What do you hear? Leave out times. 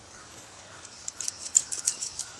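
Hand-drill fire by friction: a spindle tipped with a Dame's Rocket stalk plug is spun back and forth between the palms, its tip grinding into a wooden hearth board in a fast, steady rubbing.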